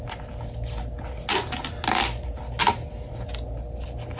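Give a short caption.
Old wrap grip being peeled and unwound from a pickleball paddle handle: faint crackling as the tacky strip pulls free.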